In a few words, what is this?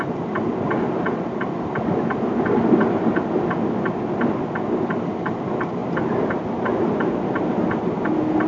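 flasher relay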